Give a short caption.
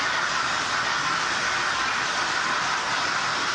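Märklin model trains running on the layout's tracks: a steady whirring hiss of small motors and metal wheels on rail.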